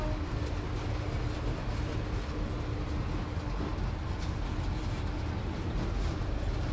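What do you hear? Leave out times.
WAP-4 electric locomotive running at speed, heard from inside its rear cab as a loud, steady low rumble.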